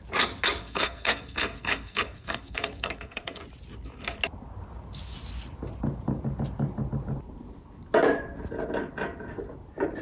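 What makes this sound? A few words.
engine parts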